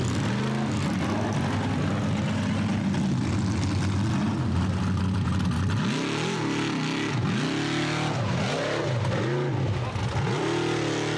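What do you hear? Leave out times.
Rock bouncer buggy's engine running hard on a dirt hill climb.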